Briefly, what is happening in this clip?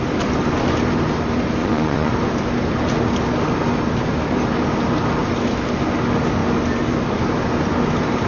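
Detroit Diesel Series 60 engine of a 2002 MCI D4000 coach heard from the rear of the cabin, running steadily at road speed over tyre and road noise.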